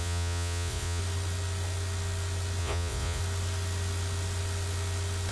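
Steady low electrical hum from a poor microphone's recording chain, with fainter higher tones above it. One faint click about three seconds in.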